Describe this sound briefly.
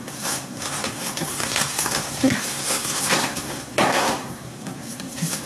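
Plastic zip-top bag packed with powdered milk crinkling irregularly as it is squeezed and shaped by hand.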